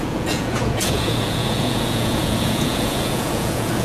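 A Keihan electric train stands at a platform with a steady low hum. About a second in, a sudden hiss of compressed air starts and fades away over about two seconds.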